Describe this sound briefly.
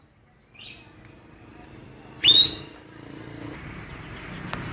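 Cucak keling biru songbird calling repeatedly with short, sharp upswept chirps, the female oriental magpie-robin (kacer) calls it imitates, with a few quick runs of descending notes in between.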